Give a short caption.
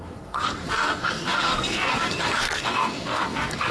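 A flock of flamingos calling.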